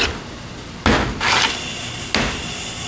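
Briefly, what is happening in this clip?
A short scrape.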